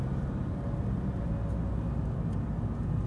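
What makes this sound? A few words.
car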